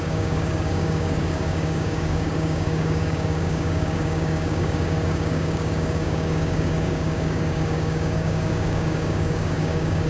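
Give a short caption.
The MGB's 1.8-litre B-series four-cylinder engine idling steadily on its twin SU carburettors while the mixture is being set.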